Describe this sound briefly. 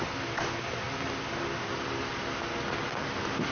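Hands handling stitched cross-stitch cloth and paper on a table.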